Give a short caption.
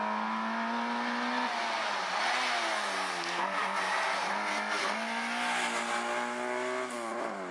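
Peugeot 205 Rally's four-cylinder engine revved hard through the gears during a slalom run.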